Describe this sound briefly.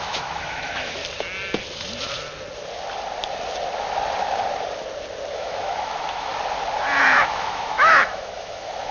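Wind moaning steadily, rising and falling, with sheep bleating now and then.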